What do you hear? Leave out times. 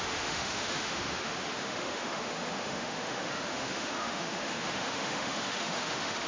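Pacific surf washing up onto a sandy beach, a steady rush of breaking waves.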